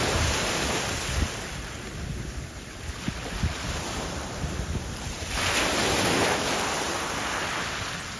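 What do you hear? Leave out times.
Small sea waves breaking and washing up on the shore.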